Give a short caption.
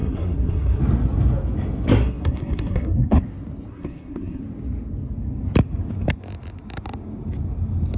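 Oslo Metro MX3000 train standing at a platform with a steady low rumble from the car.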